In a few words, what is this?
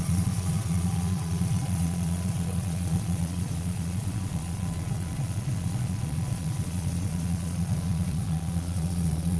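car engine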